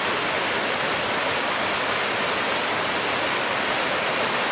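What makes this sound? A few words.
waterfall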